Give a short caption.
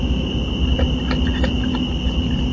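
A steady high-pitched trill of night insects, with scattered clicks and crunches of a raccoon chewing dry food pellets from a dish.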